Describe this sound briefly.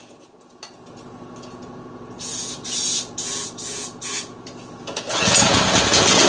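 Baja 196cc single-cylinder engine being pull-started on starting fluid.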